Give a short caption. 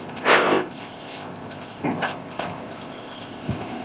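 A few short scrapes and knocks as the old walk-behind tiller is handled at its handlebar.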